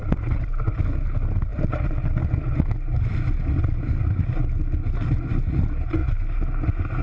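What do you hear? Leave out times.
Snowboard sliding and carving over packed, chopped-up snow, picked up by a camera mounted on the board: a steady low rumble of the base and edges scraping and chattering on the snow, with many small knocks over the bumps and some wind on the microphone.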